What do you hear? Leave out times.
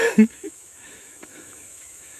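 Insects droning steadily at a high pitch in the forest, with faint rustling.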